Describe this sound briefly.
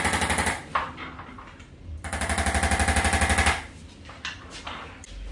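Corded electric chiropractic adjusting instrument (an ArthroStim) firing rapid, even percussive taps into a patient's upper back.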